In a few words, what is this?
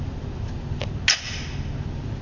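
pistol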